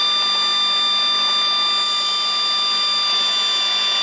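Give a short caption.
JET 18-36 drum sander with its dust extraction running.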